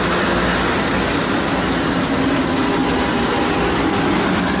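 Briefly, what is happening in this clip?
Amtrak Pacific Surfliner bilevel passenger cars rolling past close by as the train pulls out, a steady rumble of wheels on rail that slowly fades.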